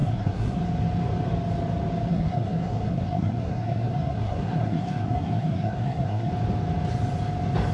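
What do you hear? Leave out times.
TTC Bombardier T1 subway train running through a tunnel.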